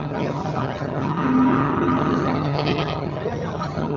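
A goat bleating: one long call starting about a second in and lasting over a second, over people talking in the background.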